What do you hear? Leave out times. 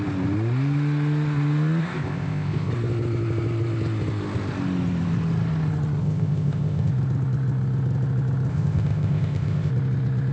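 Snowmobile engine running under way.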